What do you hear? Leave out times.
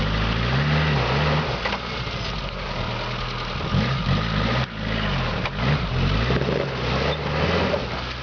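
Suzuki Samurai engine pulling under load as the off-roader crawls up a steep hillside, its revs rising and falling again and again.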